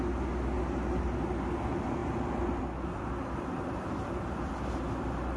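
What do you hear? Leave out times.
Steady cabin noise inside a Boeing 757 airliner: an even, low rush of airflow and engines with a steady low hum beneath.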